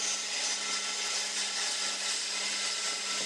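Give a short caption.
Band saw running steadily with a fixed hum, its blade cutting a curve through a wooden board.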